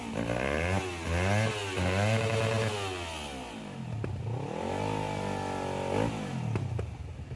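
Yamaha R25's 250 cc parallel-twin engine is revved several times in quick blips through a hollowed-out slip-on silencer. The last rev is held for about a second before it drops back to idle.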